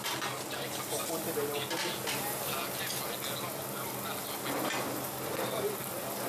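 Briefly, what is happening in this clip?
Noodles and greens sizzling in a hot wok over a high flame, with a metal spatula scraping and clanking against the wok in quick, irregular strokes.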